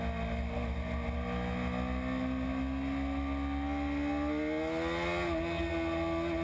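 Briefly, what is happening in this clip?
BMW S1000RR inline-four engine pulling at fairly steady revs while riding, heard from the bike itself.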